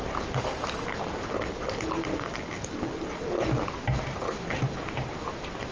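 Close eating sounds: chewing with small, scattered mouth clicks, and butter naan being torn by hand, with a couple of sharper ticks a little past halfway.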